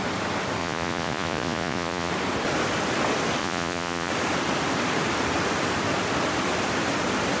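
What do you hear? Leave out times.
A steady rushing noise.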